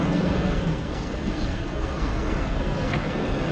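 Street traffic noise with a motor vehicle's steady low engine hum, strongest in the first second and again near the end, over a low rumble of wind on the microphone as the bicycle rides along.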